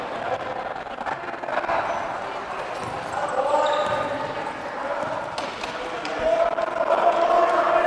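Wheelchair basketball game sounds in a gym: a basketball bouncing on the hardwood court amid indistinct voices echoing in the hall, louder in the second half.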